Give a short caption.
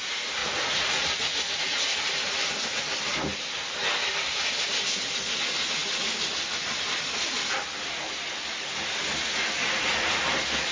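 Hose-type high-velocity pet dryer blowing a loud, steady rush of air through its nozzle over a damp dog coat, during the first blow-dry after a bath.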